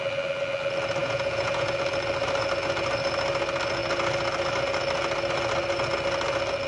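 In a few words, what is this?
milling machine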